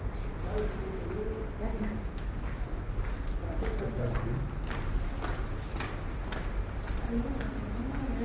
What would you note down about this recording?
Cahors, Pont Valentré / Cahors, the medieval Valentré Bridge.